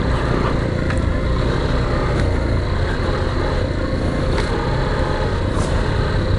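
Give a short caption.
Adventure motorcycle engine running steadily while the bike is ridden on a dirt trail, heard from on the bike.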